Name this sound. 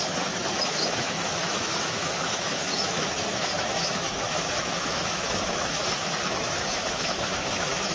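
running water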